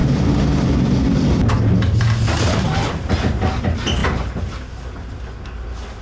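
Electric tram heard from inside the car: a steady low running rumble with rattles and clunks from its fittings, which eases off about three seconds in as the tram slows, leaving quieter knocks and rattles.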